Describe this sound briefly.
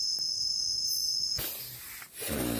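Crickets chirping in a steady, high-pitched night chorus.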